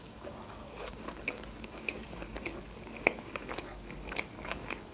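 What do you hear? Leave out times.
A person chewing food close to the microphone: many soft, irregular wet mouth clicks.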